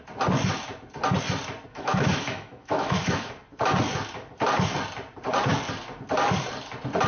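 1964 Honda 50 Super Cub being kick-started over and over, about one kick a second. Each kick turns its small single-cylinder four-stroke engine over, but it does not fire, even on starting fluid; the owner suspects the ignition isn't switched on.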